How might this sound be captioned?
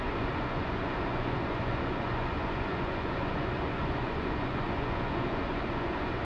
Sound effects > Objects / House appliances
Air purifier humming noise
Recording of an air purifier on the highest setting.
drone, electrical